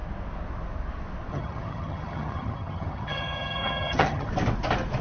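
Hino Blue Ribbon City KL-HU2PREA city bus idling at a stop, heard from inside the cabin, with a steady low rumble. About three seconds in, a door buzzer sounds briefly. The doors then close with a clatter of knocks and hiss as the bus gets ready to pull away.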